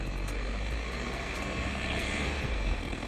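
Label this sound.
vehicle engine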